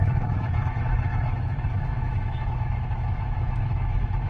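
Steady low rumble of a running vehicle engine, unchanging throughout.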